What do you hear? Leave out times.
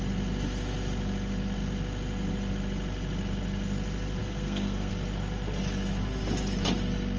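LiuGong hydraulic excavator's diesel engine running steadily while the boom and bucket work a shallow cut, with a regular pulsing in its hum.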